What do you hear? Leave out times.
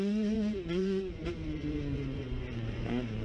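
Off-road motorcycle engine revving hard while being ridden, its pitch climbing and dropping back again and again.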